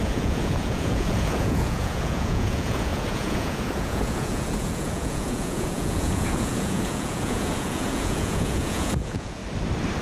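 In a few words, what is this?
river rapids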